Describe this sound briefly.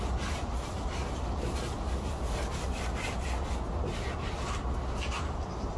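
Paintbrush rubbing wood glaze onto an OSB panel in repeated strokes, over a low steady rumble.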